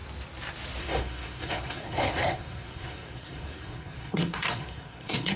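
Objects being handled: scraping and rustling, then a few sharp clattering knocks near the end, like hard utensils or containers set down against each other.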